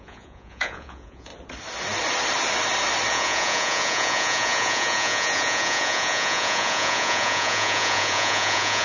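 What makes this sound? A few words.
core drill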